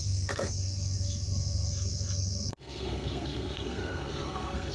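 Insects buzzing steadily at a high pitch, with one brief sharp noise about half a second in. Nearly three seconds in the buzzing cuts off abruptly and gives way to quieter open-air ambience with scattered bird chirps.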